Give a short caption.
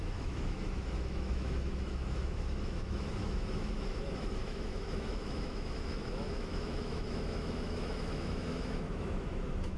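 Diesel engine of a KSRTC ordinary bus running steadily under way, heard from the driver's cabin as a loud low rumble with road noise.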